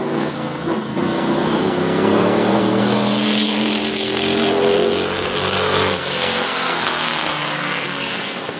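Lola T70 Mk3 coupé's Chevrolet V8 racing engine accelerating past at full throttle, its note climbing through the gears. It is loudest in the middle, drops away about six seconds in, then fades into the distance.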